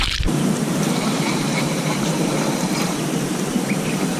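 A released bass splashes back into the water at the very start. After that comes only a faint, steady hiss of open-air background noise.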